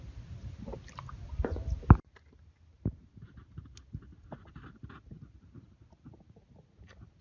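Hands groping and squelching through shallow mud and water, small wet splashes and clicks, over a low rumble that ends abruptly with a sharp knock about two seconds in. After that, only faint scattered squelches and drips.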